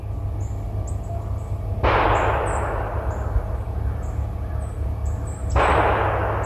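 Two gunshots from elsewhere on the rifle range, about three and a half seconds apart. Each is a sudden crack trailing off in a long echo that lasts a second or more.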